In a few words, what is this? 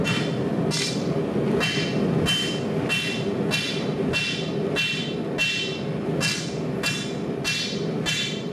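hammer on anvil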